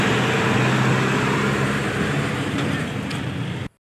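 Steady engine hum and road noise heard from inside a Tata Starbus Ultra bus on the move, cutting off suddenly just before the end.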